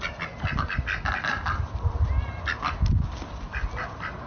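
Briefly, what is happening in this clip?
White domestic ducks quacking in quick runs of short, repeated calls that come and go.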